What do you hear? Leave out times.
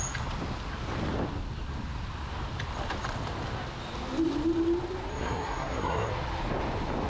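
Steady wind and road rumble from riding a Segway GT2 electric scooter.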